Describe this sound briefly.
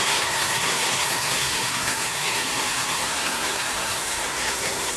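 Märklin model trains running on the layout's track: a steady whirring rumble of small electric motors and wheels on rail.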